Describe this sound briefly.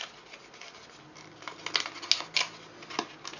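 Stiff cardstock being handled and folded into a pillow box.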